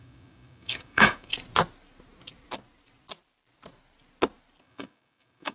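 Hard plastic trading-card holders clicking against each other as a stack of cards is flipped through one at a time. Four quick clicks about half a second in, then single light clicks every half second to a second.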